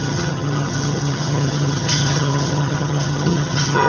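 Steady low mechanical hum, with a butcher's cleaver striking a wooden chopping block faintly about halfway through and sharply near the end, the last strike ringing briefly.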